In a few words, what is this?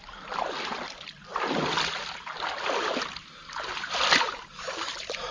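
swimming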